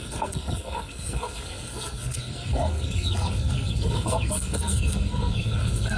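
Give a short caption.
Chickens clucking now and then, with short calls among scattered sharp clicks and knocks.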